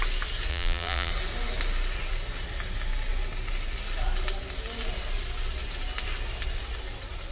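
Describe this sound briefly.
Moong dal pizza base frying in ghee in a kadai over a gas flame.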